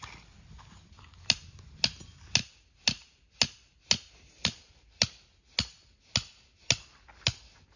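A red-handled camping hammer striking a tent stake, driving it into gravelly ground. There are thirteen sharp, evenly spaced blows, about two a second, starting about one and a half seconds in.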